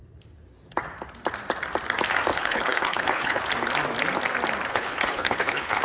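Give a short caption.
Audience applause.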